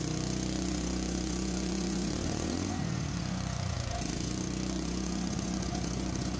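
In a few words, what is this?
generator engine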